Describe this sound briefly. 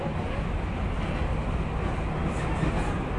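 Running noise inside a moving electric commuter train car: a steady rumble of wheels on the rails with a low hum for most of it.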